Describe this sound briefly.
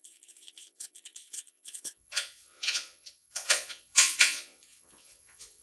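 Socket wrench ratcheting in fast light clicks as a bell housing bolt is turned.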